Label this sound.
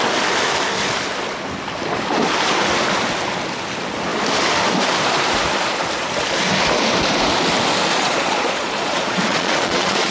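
waves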